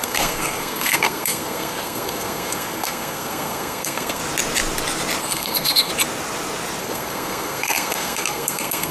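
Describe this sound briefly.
Horned turban (sazae) shells clicking and scraping as they are handled.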